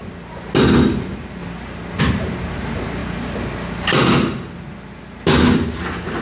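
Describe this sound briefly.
Heavy metal-on-metal knocks as automatic-transmission parts are struck and knocked apart on the workbench.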